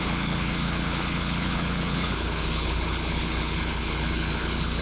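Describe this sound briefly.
Wood-Mizer LT15 portable bandsaw mill running on its gasoline engine while the band blade saws a pine cant into boards. The steady engine note steps up and down several times as the load on the blade changes.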